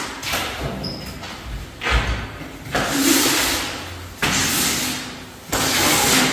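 Long-handled rubber floor squeegee scraping across a rough concrete floor in repeated push strokes, a swish roughly every second or so.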